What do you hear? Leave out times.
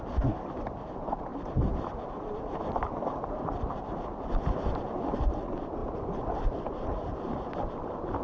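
Mountain bike rolling over a rocky riverbed trail of loose stones: a continuous rumble of tyres on rock and gravel, broken by frequent sharp knocks and clatters as the bike jolts over stones, with wind buffeting the microphone.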